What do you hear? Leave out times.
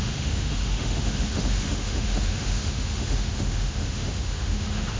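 Steady low rumble of a car driving on a rain-soaked road, heard from inside the cabin.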